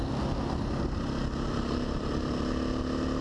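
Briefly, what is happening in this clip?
Dirt bike engine running under way at speed, its pitch rising and falling with the throttle, with wind rushing over the microphone.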